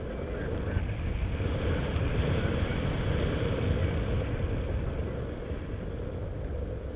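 Wind rushing over the microphone of a camera on a paraglider in flight: a steady noisy rush, a little louder in the middle.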